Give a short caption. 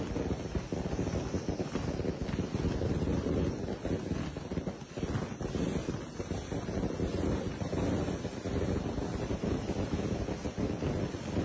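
Fireworks going off in a dense, continuous rattle of rapid cracks and pops, from spark fountains and firecrackers set off at close range.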